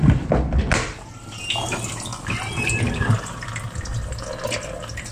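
Water dripping and trickling inside an Indesit DSG 263 dishwasher paused mid-wash. A sharp click about half a second in is the door latch being released.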